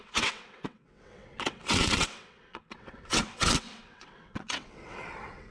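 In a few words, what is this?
impact wrench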